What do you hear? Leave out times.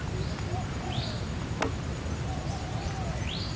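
Animal calls.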